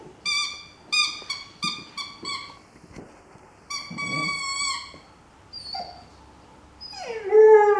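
English setter puppy whining and 'talking' to his ball: a run of about five short high-pitched whines, a longer whine about three and a half seconds in, then a loud drawn-out moan that slides down in pitch near the end.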